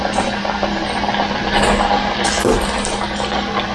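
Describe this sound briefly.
Battered oyster mushrooms deep-frying in a saucepan of hot oil, a steady crackling sizzle.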